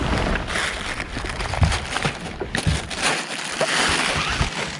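Small waves lapping and sloshing against the hull of a small fishing boat, with a few light knocks scattered through.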